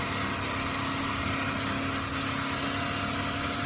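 Small motor of a toy-scale RC model tractor running steadily while it pulls a tine cultivator through loose soil: a continuous mechanical hum with a constant whine.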